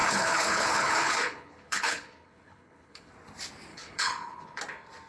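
Electric balcony hoist's winch motor running with a steady whir, cutting off suddenly about a second in. Then several sharp knocks and clicks, one near the middle ringing briefly.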